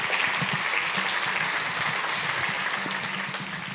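A congregation applauding steadily, the clapping easing slightly near the end and then cutting off abruptly.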